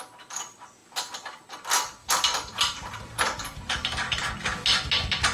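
Socket ratchet wrench clicking in short, irregular runs while engine mount bolts are turned, with light metal knocks between the runs.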